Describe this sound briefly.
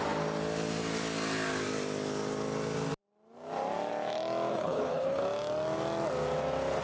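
Classic motor scooters riding past with their small engines running.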